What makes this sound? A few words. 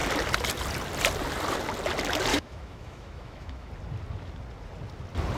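wind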